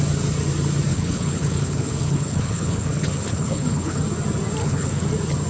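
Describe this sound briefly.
Steady low mechanical hum with a constant high-pitched whine above it, and faint scattered ticks.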